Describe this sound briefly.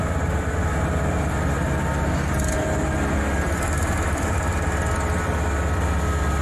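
Vishal Garuda combine harvester running steadily as it cuts and threshes rice.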